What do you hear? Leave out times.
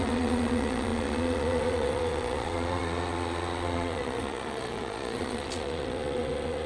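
Liebherr LTM 1120-4.1 mobile crane's engine and hydraulic drive heard inside the operator's cab as the superstructure slews on the joystick.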